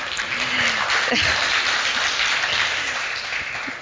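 Audience applauding, thinning out toward the end, with a brief voice about a second in.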